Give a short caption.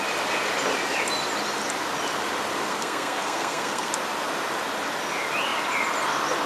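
Steady outdoor background noise with small birds chirping on and off, and a few sharp clicks.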